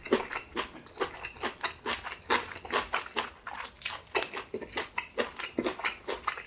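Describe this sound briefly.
Close-miked chewing of grilled small octopus (nakji horong-i) wrapped in spicy green onion kimchi: a steady run of quick chewing clicks.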